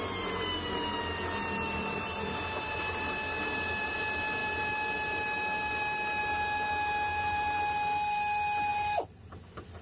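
Cordless power tool running continuously as it backs out a long, stiff body-type bolt: a steady motor whine that settles slightly lower in pitch after the start, then stops suddenly about nine seconds in, followed by a few light clicks.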